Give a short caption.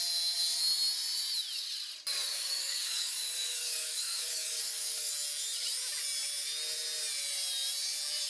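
MIG welder laying short stitch welds on a steel frame.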